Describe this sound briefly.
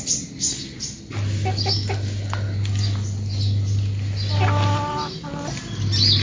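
Poultry in a yard.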